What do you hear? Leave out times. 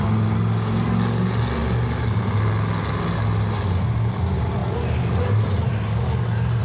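Monster truck's supercharged V8 engine running loud and revving as the truck drives and turns on the dirt floor. Its pitch rises and falls a few times.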